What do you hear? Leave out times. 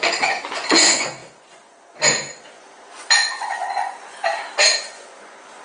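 Dishes clinking and clattering in several short bursts as serving bowls are taken out and handled.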